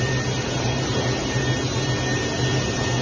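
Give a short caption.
Steady machine hum with a rush of air noise: a strong low hum, a few faint high whining tones above it, unchanging throughout.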